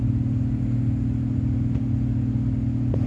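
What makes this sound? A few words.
electrical hum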